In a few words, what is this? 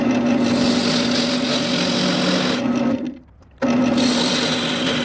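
lathe and handsaw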